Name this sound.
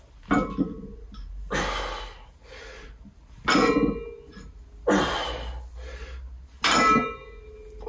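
barbell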